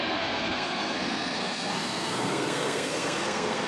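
Twin-engine jet airliner passing overhead on approach with its gear down: steady jet engine noise with a high fan whine over it.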